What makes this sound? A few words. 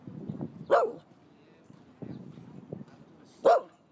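dog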